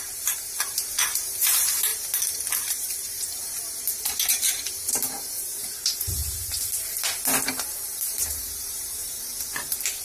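Whole spices sizzling in hot oil in a frying pan on a high flame: a steady high hiss with many sharp clicks and crackles, and a few low knocks from a metal spoon and the pan being handled.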